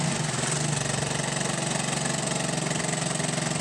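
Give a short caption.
Honda air-cooled four-stroke outboard catching from a pull start on full choke with a little throttle. It comes in loud and high.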